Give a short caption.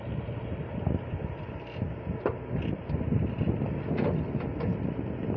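Wheeled excavator's diesel engine running steadily while the boom and bucket work a palm tree, with a few sharp cracks and rough rumbling over it.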